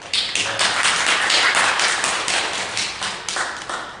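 Small audience applauding, the separate claps clearly heard, thinning out near the end.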